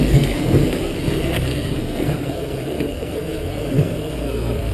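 Steady low drone of an aluminum boat's fuel-injected motor and hull running through water, heard inside the cabin, with a few short knocks, the clearest about four seconds in.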